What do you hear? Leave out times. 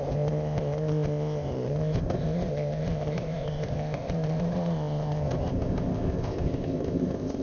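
Chainsaw cutting through a thick sycamore trunk at high revs, its pitch wavering and dropping as the chain bogs in the wood and rising again.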